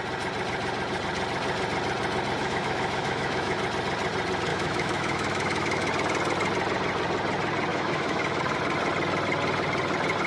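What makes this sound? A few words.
tractor engine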